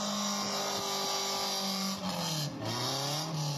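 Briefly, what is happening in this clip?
BMW E36 coupe's engine held at high revs as it spins its rear wheels on wet tarmac.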